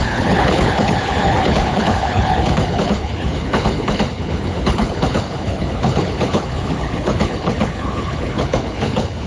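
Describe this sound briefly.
Electric commuter train rolling slowly over rail joints into a station.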